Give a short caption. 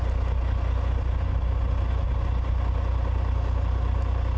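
Diesel engine of a 2005 Peterbilt 379 semi-truck idling with a steady low rumble.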